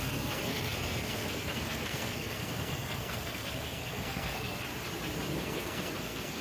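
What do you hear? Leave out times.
American Flyer S-gauge toy trains running on tinplate track: a steady hiss with a fine, rapid pulse, over the rumble of the motors and wheels.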